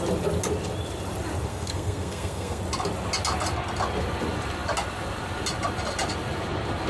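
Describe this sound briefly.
Noodle-stand kitchen at work: a steady low hum under scattered clinks and knocks of metal noodle strainers and ceramic bowls.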